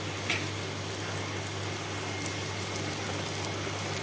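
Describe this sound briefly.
Arbi-leaf pakoras frying in shallow oil in a wok: a steady, quiet sizzle with faint scattered crackles.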